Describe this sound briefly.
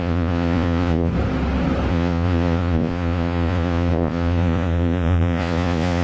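Small boat engines running at speed with water rushing and spraying, and wind buffeting the microphone.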